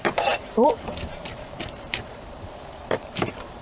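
A knife and plastic cutting board clicking and knocking against the rim of a cooking pot as chopped vegetables are scraped off the board into it. The sharp clicks come in a scattered series, the loudest about three seconds in.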